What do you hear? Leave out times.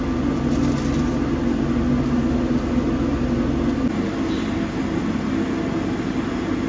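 Steady roaring kitchen noise, the fire under the big cast-iron kazan, its tone shifting abruptly several times.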